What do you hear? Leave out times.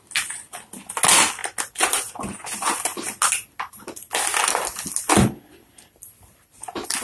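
Cardboard and plastic blister packaging of a Beyblade duel pack being torn open and crinkled by hand: irregular crackles, rips and rustles.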